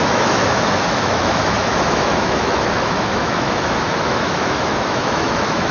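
Steady rushing noise, even and unbroken, with no distinct sounds standing out of it.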